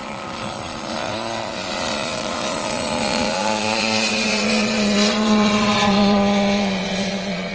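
Engine and propeller of a large radio-controlled Cub model airplane droning steadily in flight. It grows louder as the plane comes closer, peaking a little past the middle, then fades slightly.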